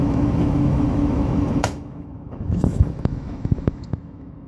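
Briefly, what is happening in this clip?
Steady machine hum with a constant low drone.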